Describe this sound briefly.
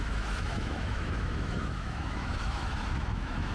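City road traffic on wet pavement: a steady rumble and tyre hiss, with cars passing now and then.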